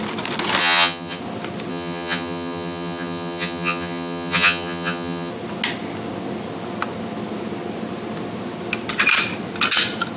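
Scattered light metal clicks and taps from hands handling an opened hard drive and its platters, with a brief rustle about a second in and the loudest clusters of clicks near the end.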